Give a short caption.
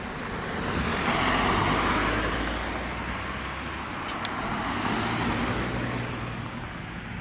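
Road traffic passing, a swelling rush of tyres and engines with no clear siren.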